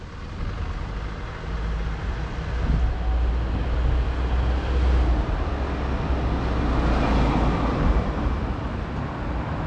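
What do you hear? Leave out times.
City street traffic: a steady rumble of passing vehicles.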